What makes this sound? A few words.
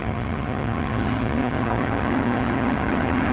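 freight train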